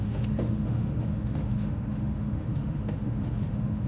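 A steady low hum, with a few faint light taps about half a second in.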